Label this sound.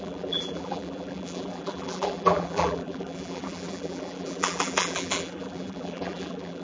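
kitchen utensils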